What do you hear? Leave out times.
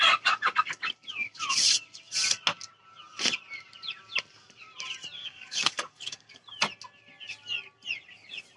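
A flock of Vanaraja chickens, mostly hens, clucking and calling continuously, many birds at once.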